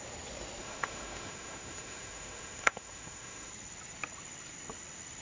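Shallow river water running steadily, with a constant high-pitched whine and a few sharp clicks, the loudest about three seconds in.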